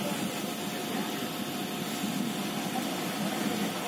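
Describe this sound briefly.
A steady mechanical hum with a faint steady whine running through it, no starts or stops.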